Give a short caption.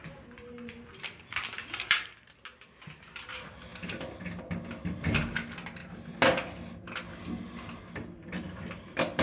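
A bunch of keys jangling and clicking against a door's knob lock and deadbolt as the door is unlocked, in a run of short metallic clicks and rattles.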